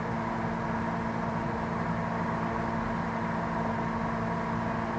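A steady machine hum made of several held tones over a low rumble, with no change through the stretch.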